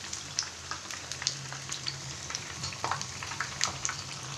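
Jackfruit fritters in batter (sweet bajji) deep-frying in hot oil, a steady sizzle full of small crackling pops, with a low steady hum underneath.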